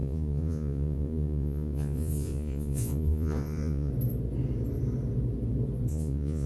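Steady low hum in a small room, with a few faint clicks and rustles around the middle.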